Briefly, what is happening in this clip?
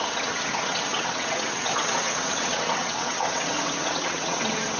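Steady running water with a constant high-pitched insect drone over it.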